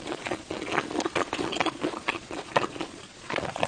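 Chewing and biting a baked mochi bun with a crisp crust: an irregular run of small crunching clicks, with a fresh bite near the end.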